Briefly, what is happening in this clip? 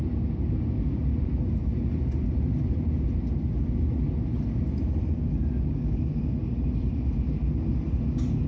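Steady low rumble of a Shinkansen bullet train running at speed, heard inside the passenger cabin.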